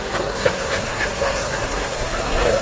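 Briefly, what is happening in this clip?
Wildlife ambience: many short, quick bird chirps and calls, one after another, over a steady low hum.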